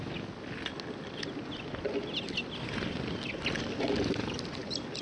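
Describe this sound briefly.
Small birds, redpolls and a blue tit, at a seed feeder.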